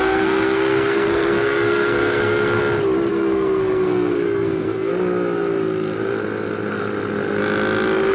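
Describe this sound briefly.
Motorcycle engine running at high revs, recorded on board the moving bike, its pitch repeatedly climbing and dipping as the throttle opens and eases.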